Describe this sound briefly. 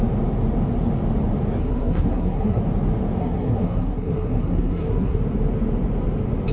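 Airbus A350-900 cabin noise in flight: a steady, even rumble of engines and air rushing past the fuselage, weighted to the low end.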